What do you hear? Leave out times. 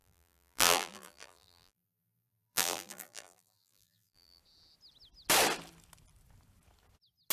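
.357 Magnum rounds fired from a Ruger GP100 revolver.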